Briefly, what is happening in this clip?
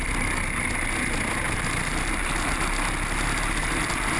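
Single-cylinder four-stroke Briggs & Stratton kart engine running at racing speed, heard from on board with wind rushing over the microphone.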